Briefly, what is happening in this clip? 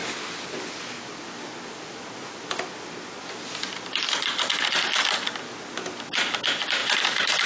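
Typing on a computer keyboard.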